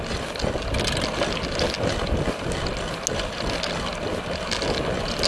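Mountain bike rolling over a rough dirt trail: a steady rattle of tyres and frame, with some wind on the microphone. A single sharp click comes a little under three seconds in.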